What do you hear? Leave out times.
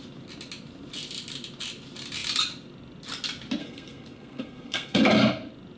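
Light clicks, clinks and rustles of small objects being handled at a kitchen counter.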